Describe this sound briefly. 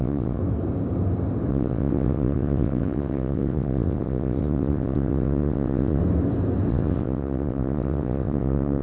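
Cumbre Vieja volcano erupting, giving a steady, loud low rumble that goes on without a break.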